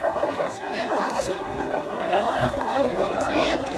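Several people talking at once: a babble of overlapping voices in which no single speaker stands out.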